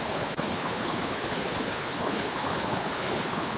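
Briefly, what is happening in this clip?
Stormy seaside noise: rough surf and strong wind make a steady rushing sound.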